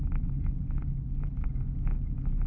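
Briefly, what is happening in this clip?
Cabin noise of a vehicle driving along a paved highway: a steady low engine and road hum.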